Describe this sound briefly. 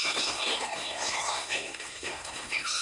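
Birds chirping in short, repeated warbling calls over the steady hiss of water spraying from a garden hose onto a motorcycle.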